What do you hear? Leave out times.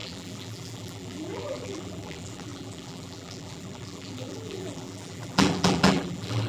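Cookware clattering.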